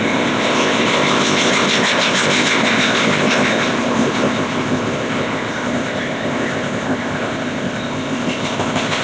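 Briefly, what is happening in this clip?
Loaded coal cars of a CSX coal train rolling past: a steady rumble and rattle of wheels on rail, with a quick regular clacking of wheels over rail joints.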